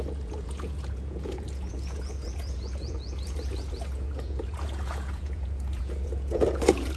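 Plastic toy car dragged on a string through shallow muddy water and wet mud, sloshing and squelching with scattered small knocks, and a sharp louder knock near the end. A quick run of high chirps about one and a half seconds in.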